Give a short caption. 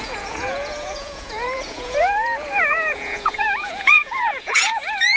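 Newborn wolf pups whining and squeaking.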